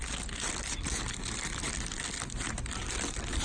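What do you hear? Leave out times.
Clear plastic wrapping on a boxed power bank crinkling and crackling as it is handled and pulled at.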